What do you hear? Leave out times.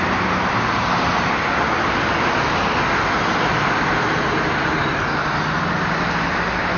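Steady road traffic noise from cars, with a faint low hum underneath.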